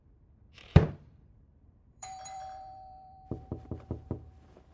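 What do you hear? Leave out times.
Two heavy thumps.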